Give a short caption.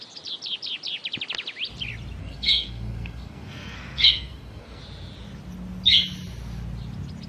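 Young budgerigar chicks calling.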